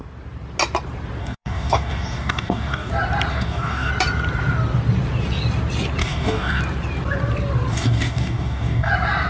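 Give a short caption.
Heavy kitchen knife chopping through a raw chicken onto a thick wooden chopping board.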